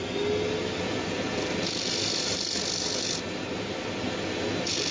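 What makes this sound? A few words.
disc sander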